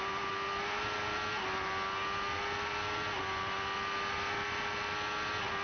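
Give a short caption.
Shortcar race car's engine running at high revs under full load, heard from the cockpit.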